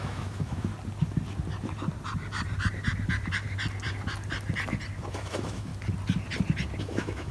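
Cavalier King Charles spaniel puppy panting quickly, about six short breaths a second, starting about one and a half seconds in and easing off past halfway, over a steady low hum.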